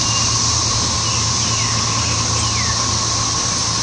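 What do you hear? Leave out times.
Steady high insect drone with a fainter, lower steady whine beneath it, and scattered short bird chirps throughout.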